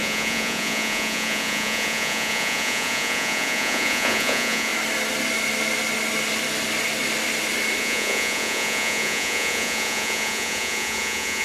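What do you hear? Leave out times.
ILIFE V5S robot vacuum running: its suction fan and brushes make a steady high whine and a low hum over a constant hiss, at an even level throughout.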